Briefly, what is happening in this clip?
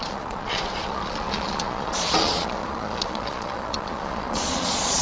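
Aerosol spray-paint can hissing in bursts as paint is sprayed.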